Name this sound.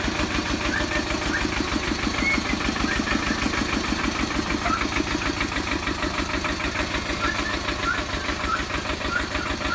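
tractor engine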